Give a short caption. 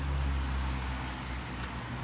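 Road traffic: continuous engine and tyre noise from passing vehicles.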